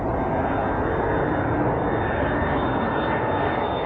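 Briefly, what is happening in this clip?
Mitsubishi F-2B fighter jets' F110 turbofan engines running loud and steady on low landing approaches and touch-and-go passes.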